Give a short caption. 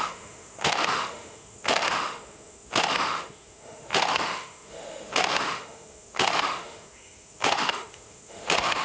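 KSC TAR-21 gas blowback airsoft rifle fired semi-automatically.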